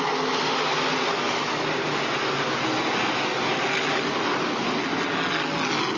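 A pack of IMCA Northern SportMod dirt-track race cars racing, their V8 engines running together in a loud, steady engine noise with several overlapping engine tones.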